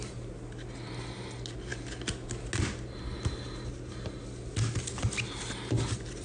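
Several sharp taps and clicks of trading cards and cardboard boxes being handled and set down on a table, four of them louder and a second or so apart in the second half.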